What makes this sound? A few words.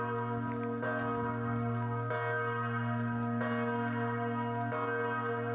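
church bell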